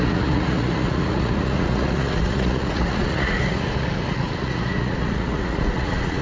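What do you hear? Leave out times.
Motorcycle riding through city traffic: its engine running under a steady heavy low rumble.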